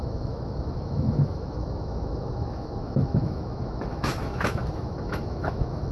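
Steady low outdoor background rumble. About three seconds in there is a brief pitched sound, and a few sharp clicks come near the end.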